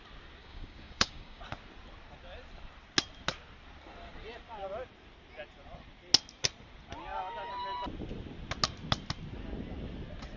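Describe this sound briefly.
Volleyballs struck by players' hands and forearms in passes and sets: sharp slaps at irregular intervals, sometimes two or three in quick succession.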